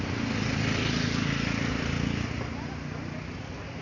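A motor vehicle driving past, its engine and tyre noise swelling to a peak about one and a half seconds in, then fading away.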